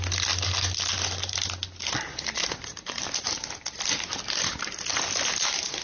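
Foil trading-card pack wrapper crinkling and tearing as it is pulled open by hand, in two bouts with a short lull in the middle.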